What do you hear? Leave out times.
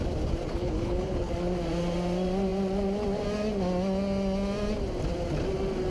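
Racing kart engine heard onboard, running at high revs with small changes in pitch through the corners.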